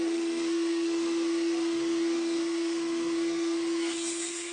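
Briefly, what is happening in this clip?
Homemade wooden inline four-cylinder air engine running on a motor-driven air supply.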